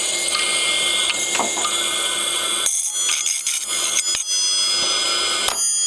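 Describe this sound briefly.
An old 8 GB hard drive running with its cover off, its spinning platter giving a steady high whine and hiss. Its read/write head arm clicks now and then as it seeks while the damaged drive keeps trying to work.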